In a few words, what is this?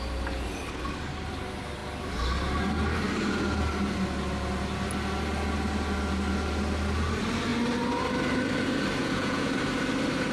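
forklift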